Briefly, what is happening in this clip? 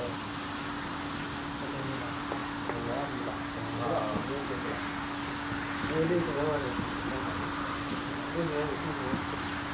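Insects chirring steadily in a continuous high-pitched chorus, with a faint steady low hum underneath.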